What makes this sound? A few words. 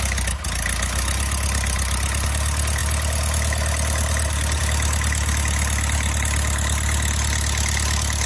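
aircraft engine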